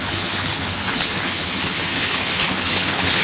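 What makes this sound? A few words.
car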